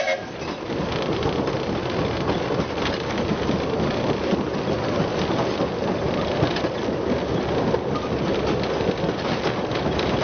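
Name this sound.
steam train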